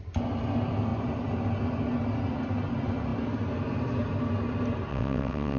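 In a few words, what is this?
motor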